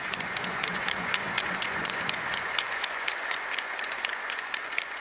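A large audience applauding in a big hall, with many hands clapping together.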